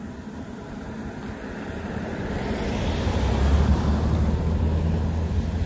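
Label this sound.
vehicle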